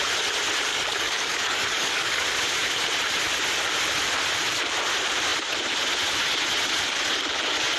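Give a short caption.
Steady rushing hiss of sea water and wind.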